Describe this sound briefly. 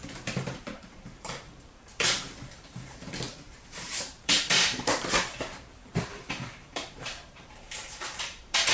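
Cardboard box and card packaging being handled and opened by hand: a string of light taps, knocks and clicks.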